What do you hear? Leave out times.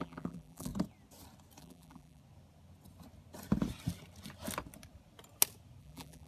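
Unboxing a Sun Joe electric tiller: cardboard rustling and scraping, with repeated knocks and clinks as the metal handle tubes and the tiller body are lifted out of the box and set down on concrete.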